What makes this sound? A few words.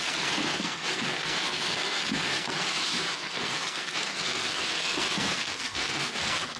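rustling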